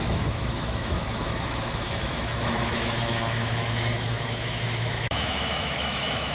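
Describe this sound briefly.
Sikorsky S-76 air ambulance helicopter running on the ground with its rotors turning, a loud steady turbine whine and rotor drone.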